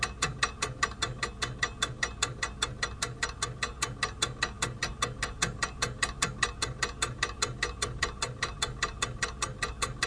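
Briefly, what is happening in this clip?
Clock ticking.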